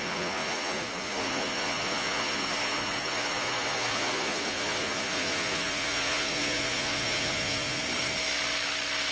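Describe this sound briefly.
Electric RC helicopter's motor, gears and rotor running in flight, heard close up from the camera it carries: a steady high whine made of several tones over a rushing haze, its pitch shifting slightly a few times.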